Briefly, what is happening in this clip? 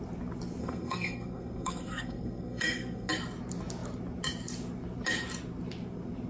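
Metal spoon clinking and scraping against a glass bowl while eating: about seven sharp clinks at uneven intervals, over a faint steady low hum.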